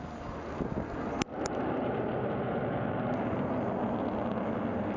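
Jet noise from an Avro Vulcan's four Rolls-Royce Olympus engines heard from the ground, swelling to a loud, steady rushing sound about one and a half seconds in. There are two sharp clicks just before it swells.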